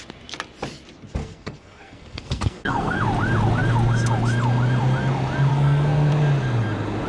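A siren in fast yelp, its pitch sweeping up and down about three times a second, starting suddenly about two and a half seconds in and fading out near the end, over a steady low drone. Before it, scattered knocks and clicks.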